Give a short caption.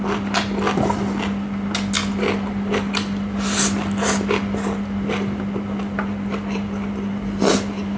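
Close-up eating sounds of rice and chicken eaten by hand: chewing and lip smacks, with fingers scraping and tapping on a stainless steel tray, heard as many short sharp clicks over a steady low hum.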